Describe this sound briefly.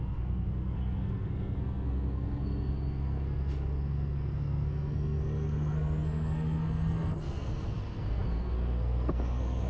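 2008 Kenworth W900L's Cummins ISX diesel pulling hard under acceleration, heard from inside the cab, with a high turbo whistle climbing steadily.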